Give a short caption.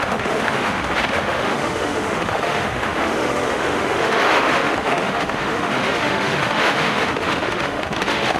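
Go-kart engine running as the kart laps, mixed with heavy wind noise on the helmet-mounted microphone.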